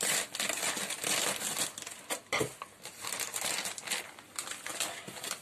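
Plastic wrapping around a seedling being cut open and pulled apart by hand, crinkling and rustling in irregular bursts. It is busiest about a second in, with a sharp crackle a little later.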